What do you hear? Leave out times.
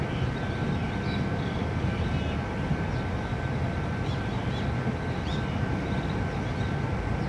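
Steady outdoor background hum with a constant high whine throughout, and faint scattered chirps or clicks over it.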